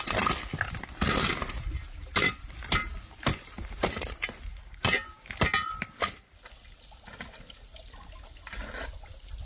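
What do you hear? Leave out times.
A steel hoe chopping into stony soil and scraping it, in repeated sharp strikes with clinks of stone.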